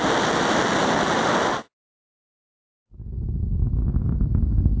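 A loud steady hiss that cuts off abruptly just under two seconds in, a second of dead silence, then a deep rumbling roar that swells up: a capsule re-entry rumble effect.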